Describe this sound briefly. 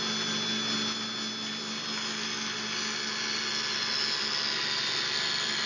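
Table saw running steadily while ripping a lengthwise slot into a hickory axe handle fed slowly through the blade.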